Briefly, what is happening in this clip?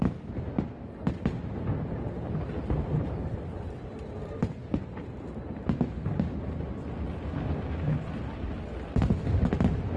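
Aerial fireworks going off.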